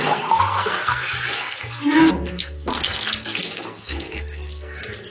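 Water poured from a glass into a cooking pot of dry soaked chana dal, chicken mince and whole spices, splashing onto the dry ingredients.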